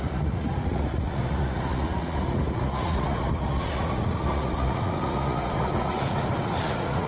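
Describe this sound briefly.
London Underground Central Line 1992-stock train pulling out of the platform and accelerating: a steady rumble of wheels on rail with a motor whine rising slowly in pitch, and a few sharp clicks as it picks up speed.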